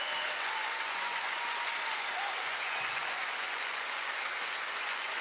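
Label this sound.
applause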